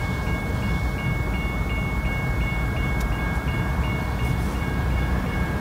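Railroad crossing bell ringing in a fast, even repeating pattern while the crossing gates are down, the warning for a train at the crossing. A steady low rumble runs underneath.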